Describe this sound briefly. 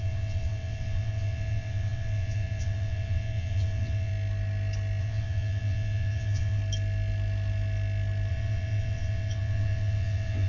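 Steady low electrical mains hum with a few faint higher steady tones, and a few faint small clicks from a precision screwdriver working on phone parts.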